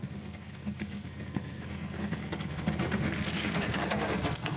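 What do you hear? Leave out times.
Jeep CJ engine running under load as it pushes snow with a plow blade, growing steadily louder as it approaches.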